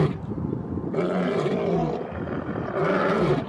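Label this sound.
lion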